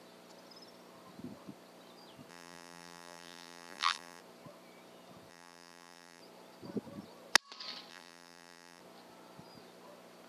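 A single rimfire rifle shot, one sharp crack about seven and a half seconds in. A shorter, quieter sharp sound comes about four seconds in.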